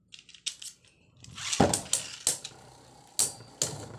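Brave Valkyrie and Glide Ragnaruk Beyblade Burst tops battling in a plastic stadium. About one and a half seconds in comes a loud scraping rush as the second top is launched in. After it, the spinning tops clash with sharp plastic-and-metal clicks and knocks.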